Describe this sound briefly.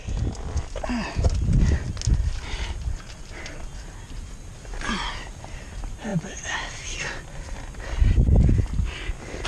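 A climber breathing hard while scrambling up loose, shattered rock, with scrapes and knocks of hands and boots on stone.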